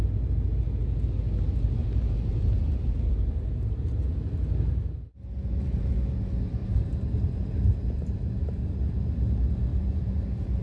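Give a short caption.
Cabin noise of an airliner rolling on the ground after landing: a loud, steady low rumble of engines and wheels.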